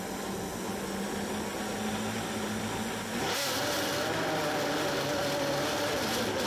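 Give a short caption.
La Tomba countertop blender motor running as it blends a fruit smoothie.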